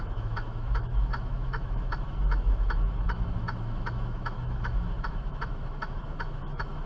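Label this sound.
turn signal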